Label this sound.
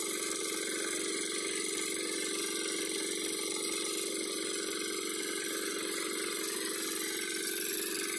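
walk-behind tractor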